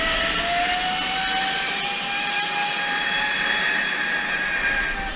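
Zipline trolley pulleys whirring along the steel cable as a rider slides down it: a high whine that climbs a little at first as the rider gathers speed, holds steady, then drops in pitch near the end as the rider slows.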